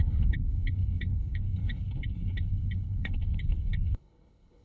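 Low engine and road rumble heard from inside a vehicle's cab on a snowy road, with light regular ticks about two to three times a second. It cuts off abruptly about four seconds in.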